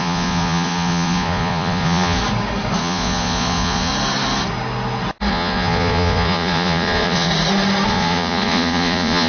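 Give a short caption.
Snapmaker CNC spindle running as its engraving bit cuts lines into Foamex (PVC foam board), with the motors that drive the head humming in low tones that step up and down in pitch as it changes direction.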